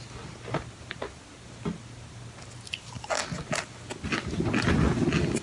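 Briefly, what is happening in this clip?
A person biting into and chewing a crunchy cornstarch chunk.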